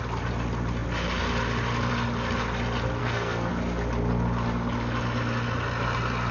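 Gorman-Rupp self-priming pump running steadily, a constant low hum under a broad rushing noise that swells about a second in. A vortex is drawing air down its suction line from a wet-well level too low for the suction's submergence.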